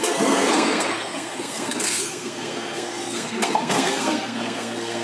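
Multi-station hydraulic press line with a single-arm transfer robot running: a steady machine hum with a few sharp metallic clicks and clinks as the presses and robot cycle.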